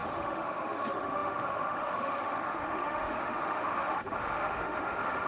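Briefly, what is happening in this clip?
Camp Chef Stryker canister stove's gas burner running steadily under its pot as it heats water, a continuous hiss.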